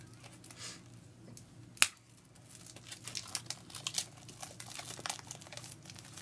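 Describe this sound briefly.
Plastic shrink-wrap crinkling and tearing as it is picked at and peeled off a Blu-ray steelbook case, over a steady low hum.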